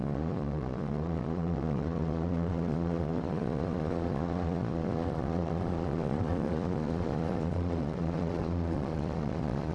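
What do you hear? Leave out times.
2015 Subaru WRX's turbocharged flat-four engine heard from inside the cabin, pulling hard under full throttle with its pitch slowly climbing.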